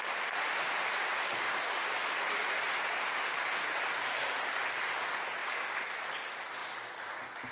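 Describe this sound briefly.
Audience applauding after a speech.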